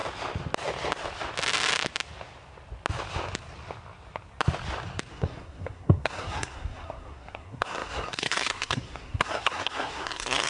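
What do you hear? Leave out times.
Aerial fireworks firing and bursting in quick succession.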